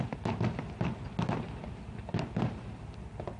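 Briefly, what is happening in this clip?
Fireworks display.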